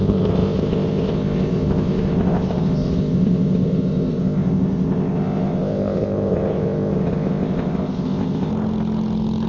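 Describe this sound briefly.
Yamaha Mio Aerox 155 scooter's single-cylinder engine running at a steady cruising speed while riding.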